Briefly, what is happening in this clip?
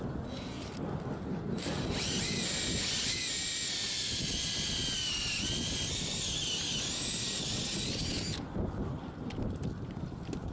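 Electric drill boring a pilot hole into a structural concrete roof deck.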